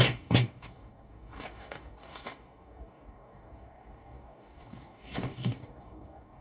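Birch branches being handled and knocked against a glass tabletop: a few sharp knocks right at the start and another cluster about four and a half seconds in, with faint rustles and ticks between.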